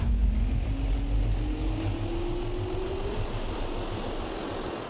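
Jet engine turbine spooling up: a rushing noise with a whine that rises steadily in pitch, with heavy low rumble at first, cutting off suddenly near the end.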